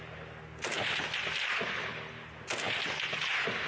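Two single shots from an AK-pattern rifle, about two seconds apart, each followed by a long echo lasting about a second.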